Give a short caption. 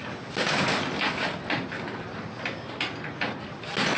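Strikes landing on a hanging heavy punching bag.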